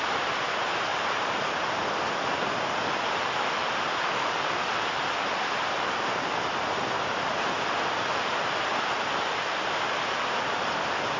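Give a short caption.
Steady rushing hiss of a running IS glass-bottle forming machine on the plant floor, even and unbroken with no separate strokes.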